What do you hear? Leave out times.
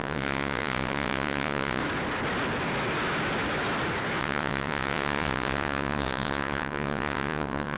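Wind rushing and buffeting over the microphone of a handlebar-mounted camera on a tandem bicycle descending fast, a loud, steady rush.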